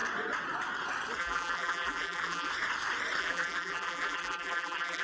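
A theatre audience laughing and applauding, a steady, dense wash of sound.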